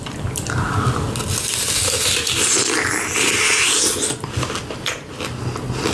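Close-miked crunching and chewing of a candy apple: teeth cracking through its hard red candy shell into the apple beneath, hard enough that it is messing up her teeth.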